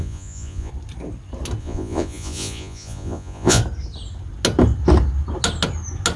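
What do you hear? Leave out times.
Clicking of a 3/8-inch-drive torque wrench and socket on the idler pulley bolt as it is tightened to 37 ft-lb.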